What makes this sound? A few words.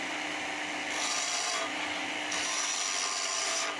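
wood lathe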